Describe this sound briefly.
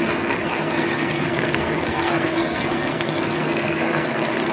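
Sauce simmering around chicken wings in a wok, bubbling steadily with many small pops, over a steady low hum.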